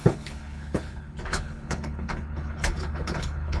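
A door latch and handle being worked, with a sharp click about a quarter second in, another about a second in, then lighter ticks and knocks, over a steady low rumble.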